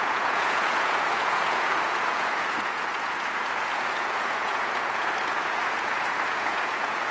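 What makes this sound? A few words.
applause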